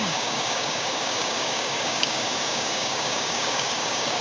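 Water pouring from several pipe spouts into a pool, a steady rushing splash with no change. A single small click sounds about two seconds in.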